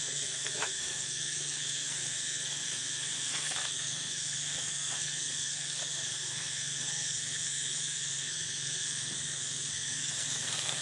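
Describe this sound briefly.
Steady, high-pitched insect chorus droning without a break.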